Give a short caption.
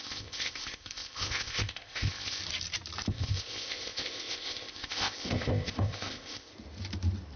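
Stiff bristles of a flat polypropylene broom rustling and crackling under gloved hands as copper wire is worked through and around them, a continuous scratchy rustle broken by many small irregular clicks.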